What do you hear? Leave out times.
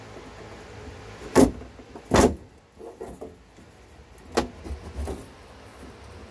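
A pry bar levering a thin wood wall panel off its stapled frame: several sharp cracks and knocks as the panel is pulled loose from its staples.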